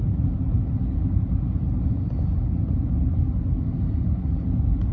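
Steady low rumble without distinct events or changes.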